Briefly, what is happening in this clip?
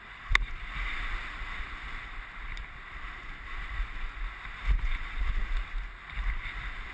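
Mountain bike riding fast down a gravel and dirt trail: wind buffeting the microphone, with the steady crunch and rattle of tyres over loose stones and occasional knocks as the bike hits rocks.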